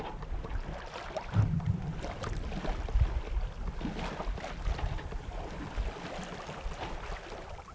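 Water rushing and splashing along the hull of a Westsail 32 sailboat under sail, in an irregular crackle. Wind gusts buffet the microphone with a low rumble about a second in and again near the end.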